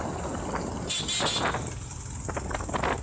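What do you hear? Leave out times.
A motorcycle running along a road, with wind and road noise filling the phone's microphone, a steady engine hum underneath, and a few brief sharp sounds over it.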